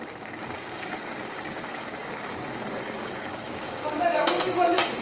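Potato and spinach curry simmering in a kadai on a gas burner: a steady cooking hiss. A voice comes in about four seconds in.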